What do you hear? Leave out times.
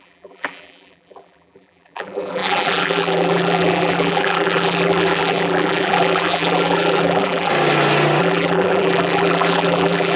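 Drill press with a belt-driven oscillating drum sander running.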